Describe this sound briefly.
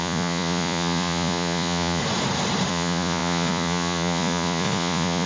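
Single-engine Airbus AS350-type helicopter running on the ground with its main rotor turning: a steady turbine whine over dense rotor noise, holding level without spooling up or down.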